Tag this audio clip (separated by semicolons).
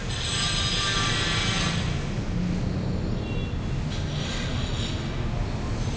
ambiance; ambience; constructing; field-recording; street